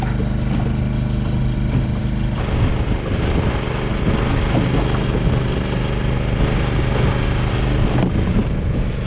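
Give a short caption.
A boat engine running steadily with an even low hum, with scattered knocks and clicks from handling line and fish aboard.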